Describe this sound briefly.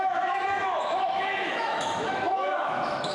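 Indoor basketball game: sneakers squeaking on the hardwood-style court, a ball bouncing, and the voices of players and onlookers, in a large echoing gym.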